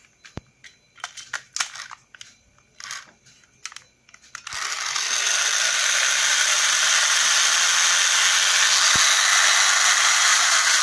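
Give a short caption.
Light clicks of a plastic toy truck being handled.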